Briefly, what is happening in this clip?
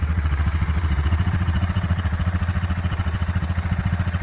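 Yamaha Wolverine 450 ATV's single-cylinder four-stroke engine idling steadily.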